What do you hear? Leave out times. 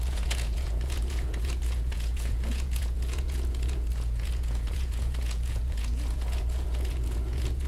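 Dense fine crackling and crunching as a forearm presses and rolls over a large muscle knot beside the shoulder blade on a bare back, picked up close.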